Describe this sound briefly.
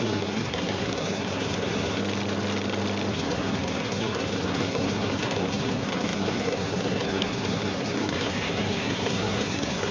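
Electric motor of a homemade wood lathe running steadily with a constant hum, while a hand chisel cuts a spinning wooden spindle.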